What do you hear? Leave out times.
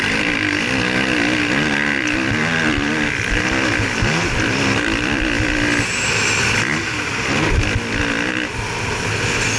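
Motocross dirt bike engine repeatedly revving up and dropping back as it is ridden hard around a dirt track, heard from on the bike with heavy wind noise on the microphone. Scattered sharp knocks come through as the bike hits bumps and lands.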